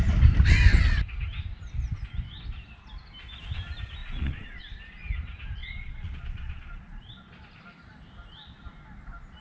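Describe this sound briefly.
Geese honking, a string of short repeated calls over a quiet background.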